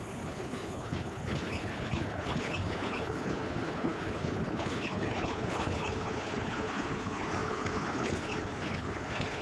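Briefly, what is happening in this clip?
A South West Trains Class 450 Desiro electric multiple unit running past close by, with steady wheel-on-rail noise and repeated clicks over the rail joints.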